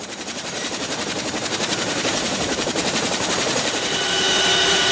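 Helicopter approaching: a rapid, even rotor chop growing steadily louder, with the engine's steady turbine whine coming in about four seconds in.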